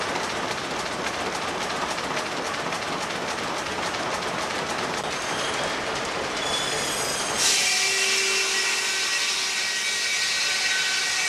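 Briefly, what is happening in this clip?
Steam-powered sawmill running, with a steady mechanical clatter from the engine and belt-driven machinery.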